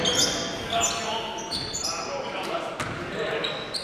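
Basketball being played on a hardwood gym floor: sneakers squeaking in short high chirps, a few ball bounces, and players' indistinct voices, all echoing in the hall.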